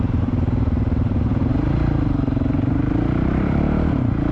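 Honda CRF450RL's single-cylinder four-stroke engine running under way on a dirt road, its pitch wavering up and down with the throttle.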